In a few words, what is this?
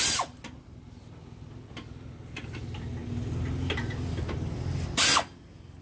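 power tool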